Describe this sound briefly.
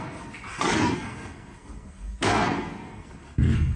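Padel rally.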